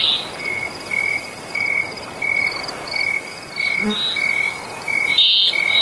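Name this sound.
insects and frogs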